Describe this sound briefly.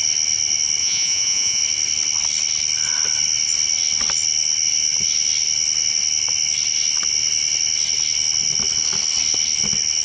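Steady nighttime chorus of crickets and other insects, several high-pitched trills held unbroken. A few faint crackles from the campfire sound over it.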